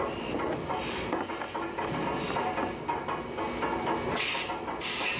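Busy factory work noise: steady mechanical clatter with many small knocks. A brief hiss comes about four seconds in, and a louder, longer hiss starts about four and a half seconds in.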